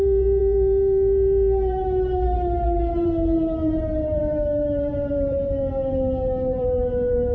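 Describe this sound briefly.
Fire brigade alarm siren sounding the call-out for the volunteer firefighters.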